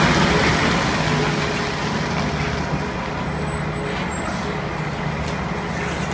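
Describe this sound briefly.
Diesel engine of a tractor-drawn aerial ladder fire truck idling.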